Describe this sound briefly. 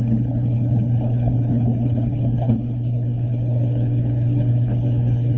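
Underwater wet stick-welding arc crackling over a steady low hum.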